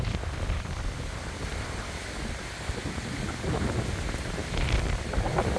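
Gusty wind and rain from an approaching hurricane, with the wind buffeting the microphone as a steady low rumble.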